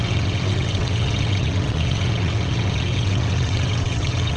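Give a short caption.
1942 Farmall H tractor's four-cylinder gasoline engine running steadily as the tractor drives along.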